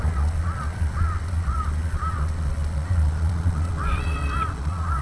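Geese honking overhead: a run of short honks about two a second, a pause, then a louder burst of honks about four seconds in. A low rumble of wind on the microphone runs underneath.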